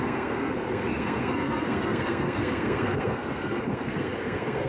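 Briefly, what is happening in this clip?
Steady traffic and wind rumble.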